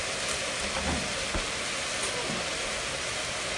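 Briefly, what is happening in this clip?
Onions sweating in a stainless steel pot on the hob, sizzling steadily with scattered small crackles under the broccoli just added on top.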